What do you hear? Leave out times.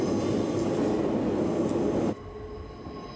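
Electric train climbing a steep mountain grade, heard from the cab: loud running noise of the motors and wheels with a squealing, howling tone from the effort of the climb.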